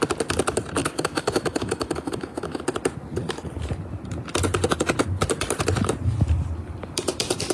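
Office keyboard's space bar and other keys pressed in rapid runs of clacks, about ten a second, with short lulls around the middle and near the end; the space bar gives the deepest, thockiest sound.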